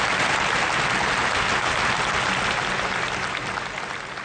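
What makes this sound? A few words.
crowd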